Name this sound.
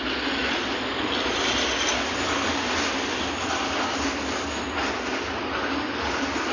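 freight train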